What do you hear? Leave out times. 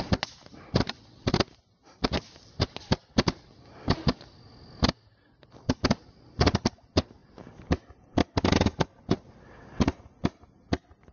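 Fireworks going off.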